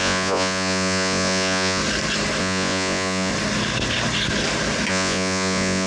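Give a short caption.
Broccoli sizzling faintly in a frying pan, with a few light clicks of fingers and a plastic spatula against the pan.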